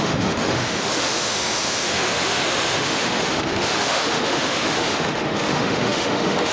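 Loud wind buffeting the microphone of a camera carried on a moving two-wheeler: a steady rush of noise that jumps up just after the start and drowns out everything else.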